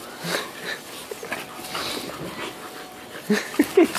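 Two dogs play-fighting: soft breathy panting and scuffling, then several short, sharp dog vocalizations near the end.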